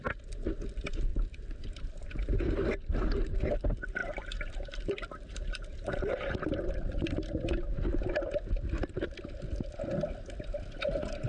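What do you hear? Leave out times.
Water sloshing and gurgling, heard through a camera held under the sea, with short knocks and bubbling blips throughout.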